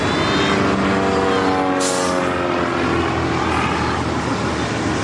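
Skybolt aerobatic biplane's piston engine and propeller running hard through a smoke-trailing aerobatic manoeuvre, the pitch sliding as the plane changes direction and power. A short hiss about one and a half seconds in.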